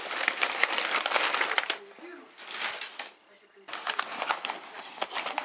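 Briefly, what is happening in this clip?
Plastic packing wrap crinkling and crumpling as it is handled, in two long spells.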